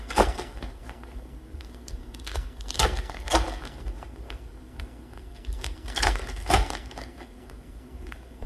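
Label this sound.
card pack wrapper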